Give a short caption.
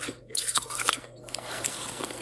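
Freezer frost being crunched and chewed close to the microphone: a steady run of crisp, granular crunches.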